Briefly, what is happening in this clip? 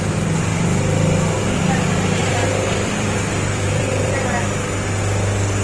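Electric motor of a semi-automatic hydraulic paper plate making machine running with a steady low hum.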